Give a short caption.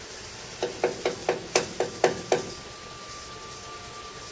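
Hairy woodpecker pecking at wood.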